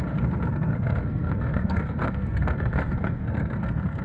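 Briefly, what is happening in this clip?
Car driving along a rough dirt lane, heard from inside the cabin: a steady low rumble of engine and tyres, with many short knocks and rattles as it goes over bumps.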